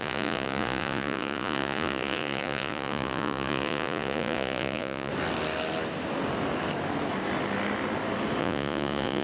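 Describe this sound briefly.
Several supermoto motorcycle engines at a distance, revving up and falling back again and again, their sounds overlapping.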